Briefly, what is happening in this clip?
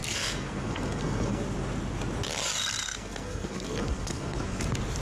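Packing tape being pulled off a hand-held tape dispenser.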